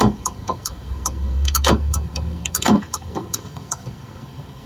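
Hyundai i30's central door locks working from an aftermarket keyless remote: three sharp clunks of the lock actuators, at the start and about two and three seconds in, with lighter clicks between them.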